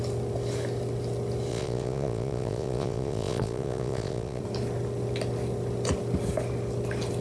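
German Shepherd puppy licking a leather ottoman: faint wet licking and smacking, with a sharp click about halfway through and a few more near the end, over a steady low hum.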